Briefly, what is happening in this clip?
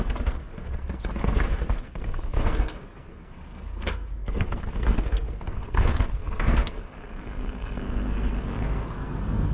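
Specialized Kenevo e-mountain bike rattling over rough ground, with rapid knocks from the tyres and frame over a steady deep rumble.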